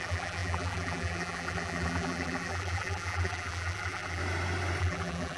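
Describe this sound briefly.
Mitsubishi BD2F bulldozer's diesel engine running steadily, a low, even engine note with little change in level.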